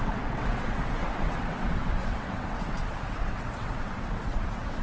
The Glebe, Ottawa, ON, Canada - Walking With Sounds of a Ladder
Recorded with an H5 portable microphone on a pedestrian pathway close to a busy roadway. The metal tapping at the beginning was a painter on a ladder, which was later followed by regular car and walking sounds. It was an extremely windy day, so it wasn't optimal conditions for recording.
24 October 2016, ~16:00